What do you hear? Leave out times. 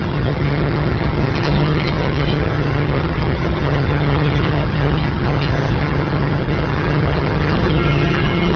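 Road rumble and engine noise inside a moving vehicle heard through an open window: a steady low drone.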